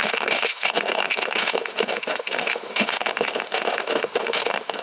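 Kitchen knife dicing venison steaks on a wooden cutting board: faint, irregular scraping and tapping as the blade cuts through the meat and meets the board.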